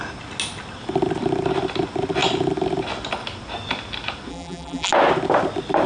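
Socket ratchet wrench clicking rapidly as it turns the bottom bolt of a Honda Shadow fork leg, snugging it only lightly. A few sharp metal knocks come in the last two seconds.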